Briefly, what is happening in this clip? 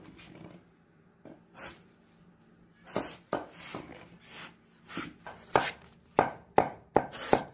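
Knife chopping plant stalks for pig feed.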